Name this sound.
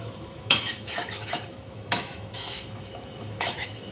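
spatula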